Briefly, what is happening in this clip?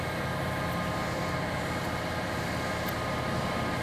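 Steady mechanical hum of operating-theatre equipment.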